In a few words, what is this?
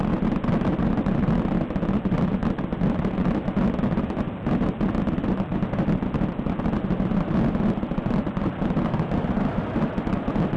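fireworks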